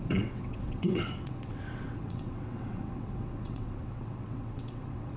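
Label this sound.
throat clearing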